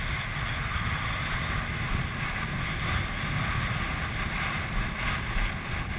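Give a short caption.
A wakeboarder being towed across choppy lake water.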